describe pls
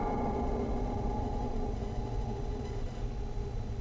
Sound effects > Objects / House appliances
A glass bottle being scraped against a metal staircase. Recorded with a Zoom H1.